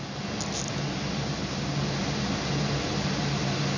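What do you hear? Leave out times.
Industrial lockstitch sewing machine running, stitching net fabric through a gathering foot that bunches it into gathers.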